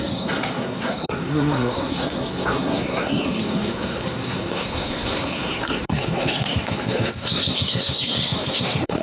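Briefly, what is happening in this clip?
Birds chirping over a low murmur of a crowd's voices.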